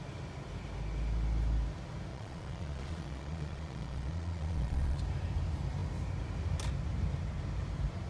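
Low engine and tyre rumble of a car driving, heard from inside the cabin. It swells louder for a moment about one and a half seconds in, and two brief sharp clicks come later.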